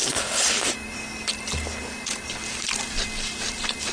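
Close-miked eating of a burger. There is a bite in the first second, then sharp wet mouth clicks and smacks at irregular intervals as she chews.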